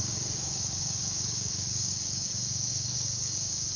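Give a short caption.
A steady, high-pitched chorus of insects droning without a break, over a low rumble.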